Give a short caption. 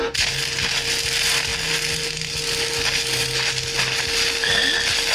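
Stick (MMA) arc welding on galvanised steel with a Fronius inverter welder: a steady crackling, hissing arc over a constant whine, with the zinc coating burning off and giving the arc an odd sound.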